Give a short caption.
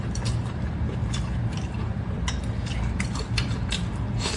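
Close-miked eating: chewing and biting with many sharp, irregular wet clicks and crackles, over a steady low hum.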